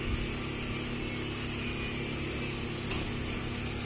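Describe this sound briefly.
A steady low mechanical hum, with a couple of faint knocks and rustles as foam boundary wedges are handled.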